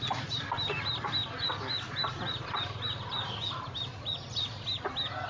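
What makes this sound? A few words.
duckling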